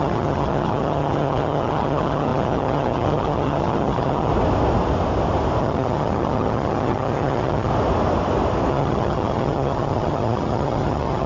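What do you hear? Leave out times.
Wind blowing steadily as a rushing noise, swelling and easing slightly in slow gusts.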